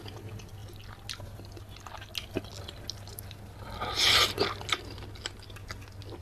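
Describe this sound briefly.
Close-miked eating sounds from spicy bakso soup with noodles and chicken: chewing and crunching with small wet clicks.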